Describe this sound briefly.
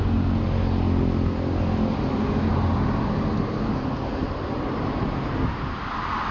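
Loud, continuous road traffic noise: motor vehicle engines and tyres on the road.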